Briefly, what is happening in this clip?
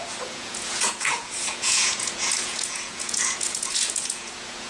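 Soft, irregular rustling and light clicking of a baby play gym's hanging toys: a plush elephant and its plastic link rings jostle on the arch as a baby grabs and pulls at them.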